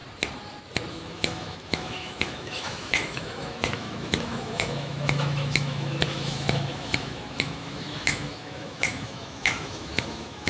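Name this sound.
fruit stalks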